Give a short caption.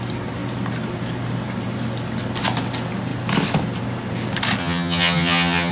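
Small dogs sniffing and eating food off a tile floor.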